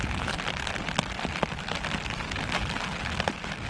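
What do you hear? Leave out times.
Steady rain pattering, with many separate drops ticking irregularly.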